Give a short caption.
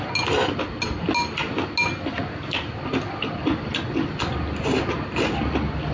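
A person eating rice-noodle soup.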